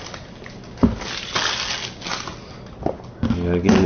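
A shrink-wrapped cardboard trading-card box being picked up and handled: plastic wrap crinkling, with a light knock about a second in and another near the end.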